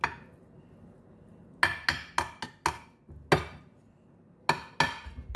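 A metal spoon clinking and knocking against cookware, about a dozen sharp clinks at an irregular pace, most of them from about two seconds in.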